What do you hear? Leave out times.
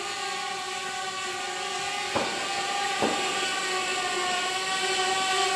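Multirotor camera drone hovering.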